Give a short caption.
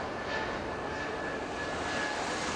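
Airbus A320neo's CFM LEAP-1A jet engines at takeoff thrust during the takeoff roll and liftoff.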